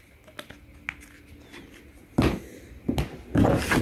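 Small plastic clicks as the battery cover of an LG Chocolate 3 flip phone is pressed back into place, followed by handling noise: a louder knock about two and a half seconds in, another soon after, and rustling near the end.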